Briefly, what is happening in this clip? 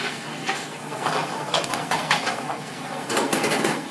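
A kitchen knife scraping scales off a grouper's skin on a cutting board: a run of short, irregular scrapes.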